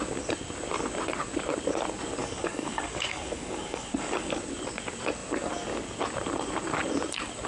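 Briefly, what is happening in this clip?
Close-miked eating sounds: chewing and biting into egg roll and chicken momos, with many irregular wet mouth clicks and smacks.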